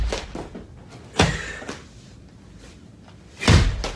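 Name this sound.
slam ball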